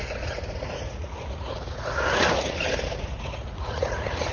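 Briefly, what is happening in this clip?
XINLEHONG 9115 electric RC monster truck driving off over dry dirt.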